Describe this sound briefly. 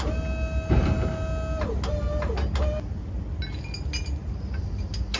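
The Maxilift ML230 knuckle boom crane's hydraulic drive whines in several short runs, its pitch sagging each time it stops, as the boom and hook are moved, over a low steady rumble.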